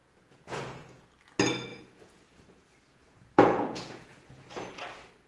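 A glass measuring jug clinks with a short ring against a glass mixing bowl as warm water is poured into it. Then the jug is set down on the table with a sharp knock, the loudest sound, followed by a few lighter knocks.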